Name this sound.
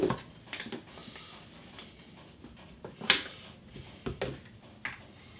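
blender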